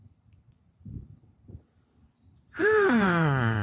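A person's voice giving one long sigh-like 'ahh' near the end, rising briefly and then sliding steadily down in pitch for about a second.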